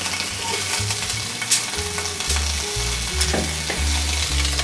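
Salmon collar pieces sizzling steadily in a frying pan on a foil sheet, with a few light clicks as chopsticks move the pieces.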